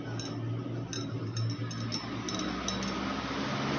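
Light clinks with a slight ring, scattered in small clusters, over a steady low hum, with a rush of noise building near the end.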